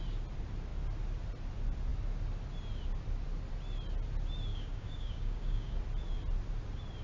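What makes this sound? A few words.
bird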